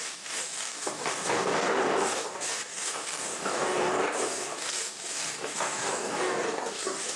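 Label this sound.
charcoal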